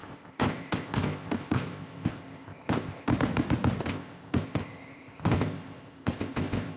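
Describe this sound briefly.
Aerial firework shells launching and bursting in rapid succession in a grand finale: a dense, continuous barrage of bangs.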